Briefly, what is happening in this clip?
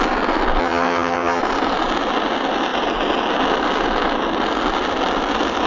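A chisel pressed by hand into a wooden timber makes a few sharp cutting scrapes and knocks.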